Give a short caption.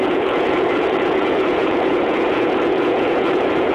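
Diesel locomotive engine running steadily and loud at close range.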